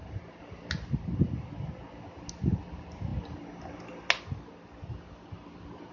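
Soft thumps and a few sharp clicks as a small bowl of whipped butter-and-sugar mixture is tipped and knocked against the rim of a large mixing bowl to empty it. The loudest click comes about four seconds in.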